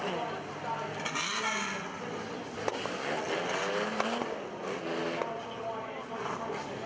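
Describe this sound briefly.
Engines of several old banger-racing saloon cars running and revving, their pitch rising and falling again and again as they drive slowly at low speed.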